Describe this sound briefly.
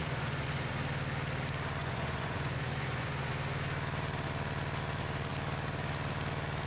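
Ursus C-335 tractor's diesel engine working steadily under load.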